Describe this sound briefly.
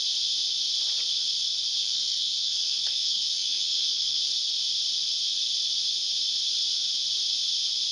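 Cicada chorus: a loud, steady, unbroken high-pitched drone.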